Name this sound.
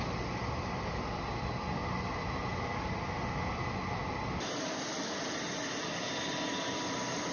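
helicopter engine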